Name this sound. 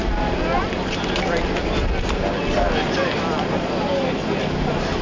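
wind noise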